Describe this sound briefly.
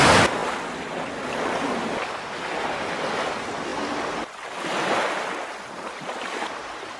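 Stormy sea.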